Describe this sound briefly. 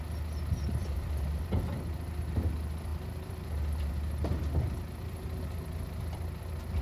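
Heavy diesel engines working hard.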